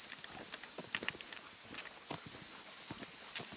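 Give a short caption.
Footsteps of a person walking on a paved path, with two golden retrievers trotting alongside: irregular steps throughout. Behind them a steady high-pitched drone of summer insects.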